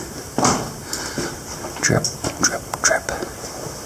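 Irregular footsteps scuffing and crunching on a rocky cave floor, a dozen or so short, uneven steps.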